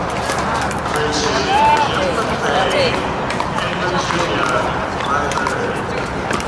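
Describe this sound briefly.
Indistinct chatter of many voices, with frequent sharp pops of pickleball paddles hitting plastic balls, scattered irregularly and overlapping.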